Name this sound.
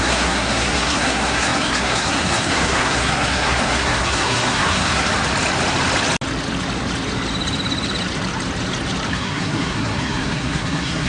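background noise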